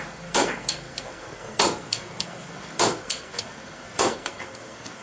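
Hammer blows on a hot punch driving into a glowing steel ball peen hammer head on an anvil: five heavy strikes about 1.2 seconds apart, with lighter taps between.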